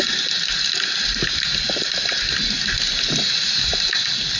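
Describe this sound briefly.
Underwater ambience in shallow water, heard through a submerged camera: a steady hiss with many scattered sharp clicks and crackles and a few dull low thumps.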